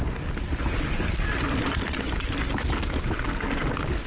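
Mountain bike descending a rocky trail at speed: wind buffeting the microphone as a loud steady rumble, with tyres running over loose stones and many sharp rattling clicks from the bike as it bounces over the rough ground.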